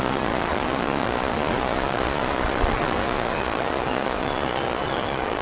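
Steady wind through forest foliage, an even rustling hiss. A few faint high chirps are heard in the middle.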